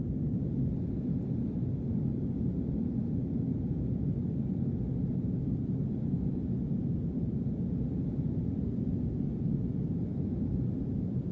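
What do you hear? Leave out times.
Airliner cabin noise in flight: the steady low rumble of the engines and airflow heard from a window seat.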